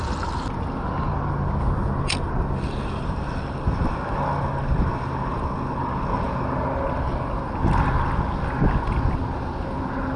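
Wind rumbling on the microphone, a steady low buffeting, with a single sharp click about two seconds in.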